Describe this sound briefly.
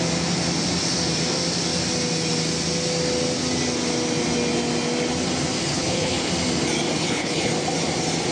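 Volvo EC460C demolition excavator running steadily under load: diesel engine and hydraulic pumps with a steady whine as the grapple works the wrecked roof.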